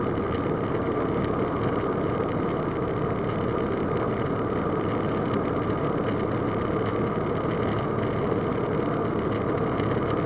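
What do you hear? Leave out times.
Roland Aircraft Z602 ultralight's piston engine and propeller running at takeoff power, a steady drone heard inside the cockpit through the takeoff and initial climb.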